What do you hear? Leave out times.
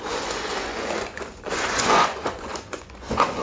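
Packaging of a boxed toy train set being opened and handled.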